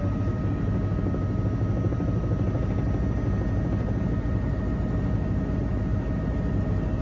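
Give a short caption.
Helicopter engine and rotor running steadily in flight, heard from inside the cabin: a loud, even drone with a few thin, steady whining tones above it.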